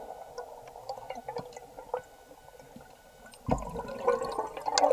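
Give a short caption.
Scuba diver breathing through a regulator underwater: two long bubbly exhalations, each ending with a short high hiss.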